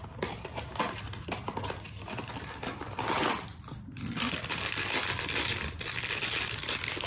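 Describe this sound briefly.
A small cardboard blind box being handled and opened with light clicks and scrapes.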